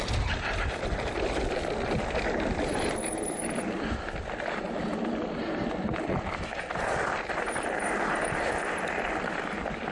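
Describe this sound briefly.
Mountain bike riding fast down a rough dirt and gravel track: wind buffeting the microphone over tyre noise, with the bike rattling and clattering over stones.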